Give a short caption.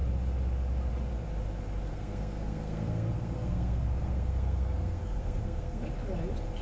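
Volvo B5LH hybrid double-decker bus on the move, heard from inside on the upper deck: a low rumble of drivetrain and road that swells and eases, under a steady hum.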